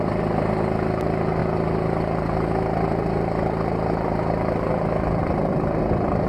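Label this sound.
kart engine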